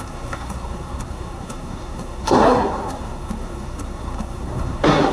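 Two sharp clanks about two and a half seconds apart, each dying away within half a second.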